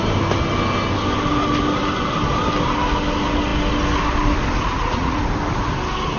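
Blizzard wind blowing hard: a steady deep rumble with a thin, wavering whistle over it.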